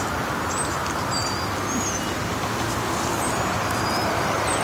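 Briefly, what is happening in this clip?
Steady rushing of a fast-flowing, rain-swollen river.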